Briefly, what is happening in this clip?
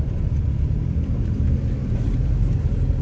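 Steady engine and road rumble heard from inside a four-wheel-drive vehicle on a rough, bumpy track.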